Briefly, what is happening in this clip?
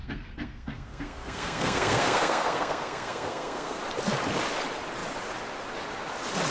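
Sea waves washing in on a shore, with wind.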